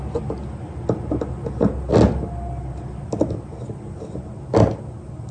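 Screwdriver driving the small metering-cover screws into a Tillotson chainsaw carburetor: light metal clicks and scrapes, with two louder knocks about two and four and a half seconds in, over a steady low hum.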